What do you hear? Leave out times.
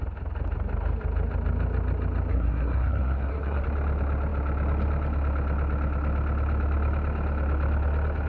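Homemade tractor's engine running steadily while the tractor drags a felled tree trunk through snow, a deep low hum with a few faint clicks.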